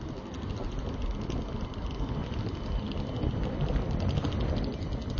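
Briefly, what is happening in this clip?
West Midlands Metro CAF Urbos 3 tram running past at street level: a steady rumble of wheels on the street rails, growing somewhat louder as it draws alongside, with light high ticking over it.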